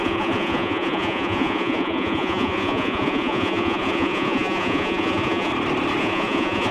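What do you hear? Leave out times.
Motorcycle engine running steadily at an even pitch, with no marked revving or gear changes.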